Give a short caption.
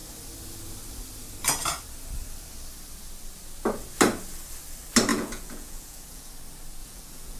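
Minced garlic and shallots sizzling in oil in a stone-coated non-stick wok, stirred with a metal spoon that scrapes and clinks against the pan in quick repeated strokes, with a couple of short pauses in the stirring.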